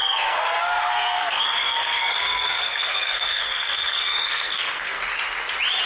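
Theatre audience applauding, with cheering voices and long, high held whistles over the clapping.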